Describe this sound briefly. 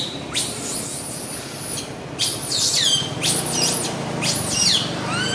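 Baby macaque crying with repeated high-pitched squeals and screams. Several short, sharp cries come first.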